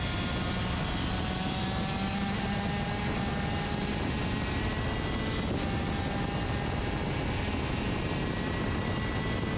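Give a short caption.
A 125cc superkart's TM two-stroke engine at racing speed, its revs climbing steadily and dropping back at each gear change, over and over.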